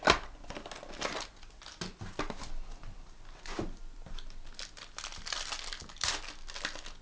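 Foil trading-card pack wrapper crinkling and tearing as it is opened by hand: irregular crackles, with a few sharper snaps.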